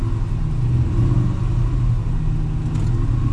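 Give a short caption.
2004 Ford Mustang Mach 1's 4.6-litre four-valve V8 running at low revs as the car creeps along slowly, heard from inside the cabin.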